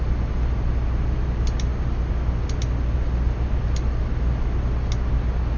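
A handful of sharp computer mouse clicks, a few in quick pairs, over a faint steady low hum.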